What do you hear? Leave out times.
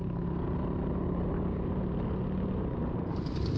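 Yamaha XT350's single-cylinder four-stroke engine running under way on a dirt trail, its note rising and falling with the throttle. A few short hissing rushes cut in over it.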